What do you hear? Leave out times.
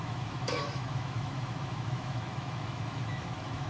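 Squid frying in a wok against a steady hum and hiss.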